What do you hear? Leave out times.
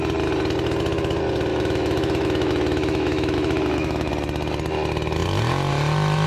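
Two-stroke chainsaw running at low revs.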